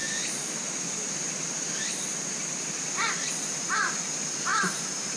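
A crow cawing, a run of four short caws a little under a second apart, starting about halfway through.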